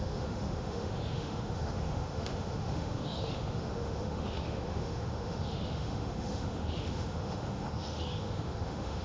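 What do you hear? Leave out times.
Outdoor ambience.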